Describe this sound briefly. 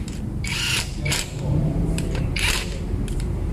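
Cordless power driver run in several short bursts, spinning down and tightening the camshaft bearing-cap bolts on the cylinder head.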